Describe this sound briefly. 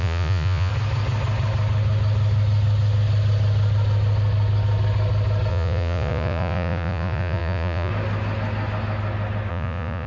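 Ford 7.3 Power Stroke V8 turbo-diesel in an E350 van idling on its first start with a Holset HX50 turbocharger.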